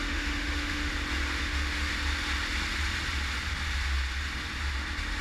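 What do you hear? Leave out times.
Husaberg 350 single-cylinder four-stroke supermoto running at road speed, with heavy wind rumble on the microphone.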